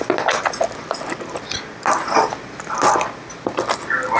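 Packaging being handled and opened by hand: irregular sharp clicks, taps and short crackly scrapes of cardboard and plastic.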